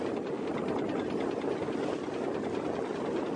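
Steady running noise of a steam launch under way, a mix of engine and water rushing past the hull, with a faint regular beat.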